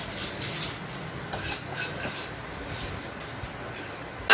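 Soaked rice and moong dal being scraped out of a bowl into an aluminium pressure cooker, mostly faint, then a single sharp metal clank with a brief ring near the end.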